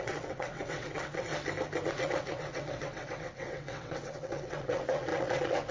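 Boar-bristle shaving brush working shaving soap lather over a stubbly face: a faint, steady scratching of bristles through the lather, with a few louder strokes near the end.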